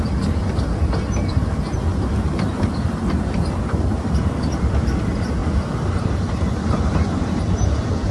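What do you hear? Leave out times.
Cars of a miniature ride-on railroad rolling steadily along the track: a low wheel rumble with many light, irregular clicks from wheels and rail joints.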